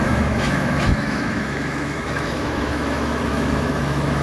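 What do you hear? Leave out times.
Compact farm tractor engine running steadily, its pitch rising and falling as the front loader works.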